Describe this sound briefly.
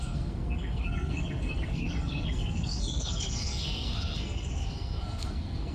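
Outdoor ambience: small birds chirping and trilling over a steady low rumble.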